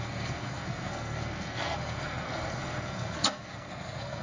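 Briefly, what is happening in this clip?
Sanman 6000 tractor's diesel engine running steadily.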